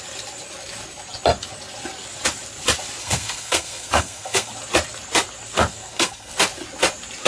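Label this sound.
chopping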